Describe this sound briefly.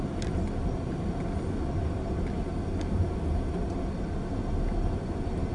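Car cabin noise while driving slowly in town traffic: the engine running and tyres on the road, a steady low rumble with a constant hum.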